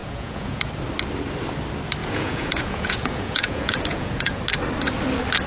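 Irregular sharp clicks and snaps from a car battery charger's clamp being tapped against the clip on a dead NiCad battery's lead, arcing on each brief contact. They come faster in the second half. Each tap is a short zap meant to knock down crystal dendrites so the battery will take a charge again.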